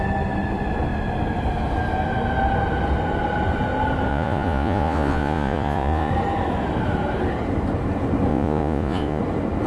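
E231 series electric train's VVVF inverter whine heard from inside the car while accelerating: the 'falling' inverter tone, dropping steadily in pitch for about five seconds, then wavering up and down before it fades. Under it runs the steady rumble of the moving train.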